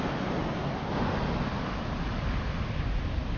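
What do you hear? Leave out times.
Surf breaking on a beach, a steady rushing noise, with wind buffeting the microphone.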